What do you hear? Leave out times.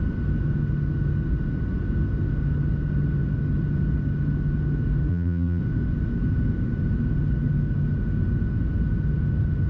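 Steady cabin noise of a Boeing 737-700 with its CFM56-7B engines running: a loud, even rumble with a steady high tone above it.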